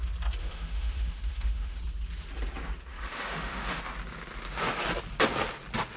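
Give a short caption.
Handling noise from a handheld camera: a steady low rumble with scattered light clicks.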